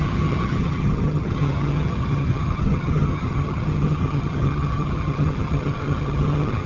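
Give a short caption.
Harley-Davidson Pan America Special's 60-degree V-twin running under way while accelerating, heard from the rider's seat with heavy wind noise on the microphone.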